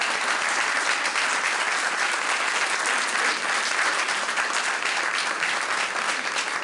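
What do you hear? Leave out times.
A group of people applauding.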